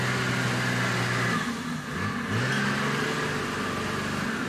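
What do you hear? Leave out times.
Off-road 4x4's engine revving hard as it ploughs through a flooded, muddy track.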